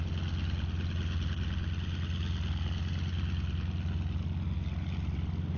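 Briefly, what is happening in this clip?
A propeller-driven aerobatic plane in flight, its engine note gliding in pitch as it climbs.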